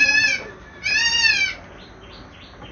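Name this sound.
goat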